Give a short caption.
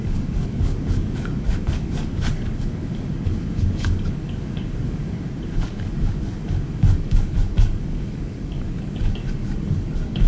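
Paintbrush working on a small stretched canvas: soft scratchy brush strokes and dabs with clusters of light ticks.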